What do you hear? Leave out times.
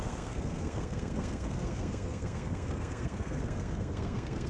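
Racing go-kart engine running at speed, heard from the kart itself with heavy wind rumble on the microphone throughout.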